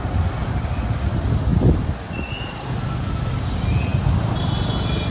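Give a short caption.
Slow road traffic of cars and trucks passing close.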